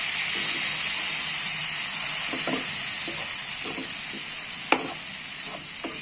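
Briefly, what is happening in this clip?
Chopped tomatoes sizzling loudly in hot oil in a frying pan, freshly added to the fried onion and spice masala, with a spatula scraping and stirring. The sizzle slowly dies down.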